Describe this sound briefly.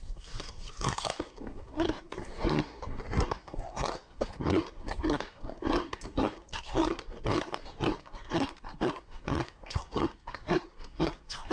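Close-up crunching and chewing of a dry, crumbly green powdery slab.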